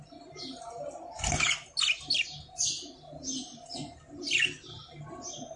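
Budgerigars chirping and chattering, a quick series of short high chirps. A single sharp knock sounds about a second in.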